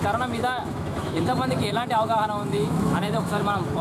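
A man speaking steadily to the camera, with street traffic noise behind him.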